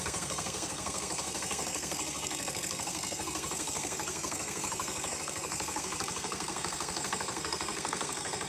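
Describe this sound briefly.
A small 4 hp single-cylinder diesel boat engine running steadily at constant speed with a rapid knocking beat, driving the propeller shaft of a wooden boat under way.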